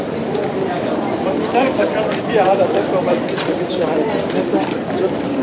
Antwerpen, Belgique - The Meir street ambiance, piano player
Into the commercial street called Meir, on a colorful saturday afternoon, people walking quietly. A piano player, called Toby Jacobs. He's speaking to people while playing !